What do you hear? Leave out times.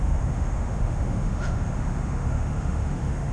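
Wind buffeting the microphone with a steady low rumble.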